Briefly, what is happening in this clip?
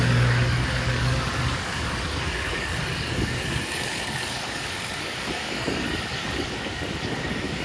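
Bus engine running with steady road noise.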